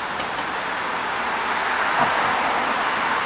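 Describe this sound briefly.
A car passing close by on a road.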